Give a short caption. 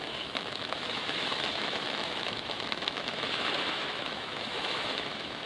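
Steady rain falling, with small waves of the Baltic Sea lapping at the sandy shore.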